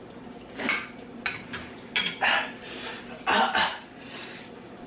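Metal forks clinking and scraping against ceramic bowls while noodles are eaten, in several short bursts with the loudest about three seconds in.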